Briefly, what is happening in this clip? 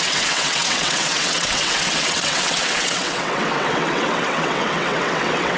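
Steady rushing of a mountain stream, with about half a dozen sharp snaps from a wood campfire.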